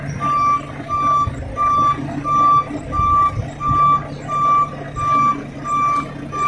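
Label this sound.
reversing alarm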